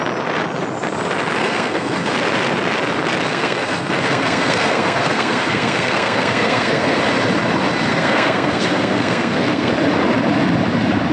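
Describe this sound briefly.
Jet engines of a Boeing 737-800 (CFM56-7B turbofans) at take-off thrust during the take-off roll, a steady loud rush.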